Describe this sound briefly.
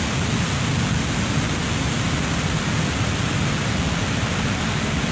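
Rocket engine test-firing on a test stand.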